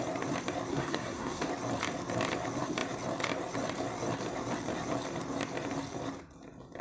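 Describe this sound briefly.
Hand-cranked auto-feed pencil sharpener being turned, its cutter shaving a wooden pencil with a dense, steady grinding rasp.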